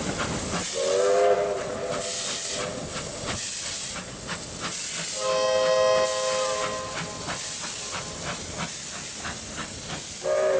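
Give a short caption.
Victorian Railways R class 4-6-4 steam locomotive R711 getting its train under way, steam hissing with a slow, even beat of exhaust.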